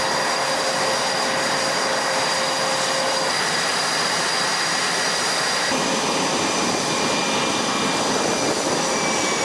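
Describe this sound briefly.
F/A-18 Super Hornet jet engines, twin General Electric F414 turbofans, running on a carrier flight deck: a loud, steady rush with high turbine whines whose pitch shifts a few times.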